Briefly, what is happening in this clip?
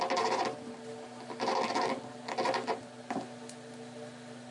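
Clear plastic pen barrel being cut through with a thin blade.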